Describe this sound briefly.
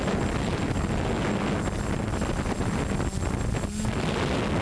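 DJI F450 quadcopter's electric motors and propellers running with a steady hum, heard from on board, with heavy wind buffeting the microphone in strong wind.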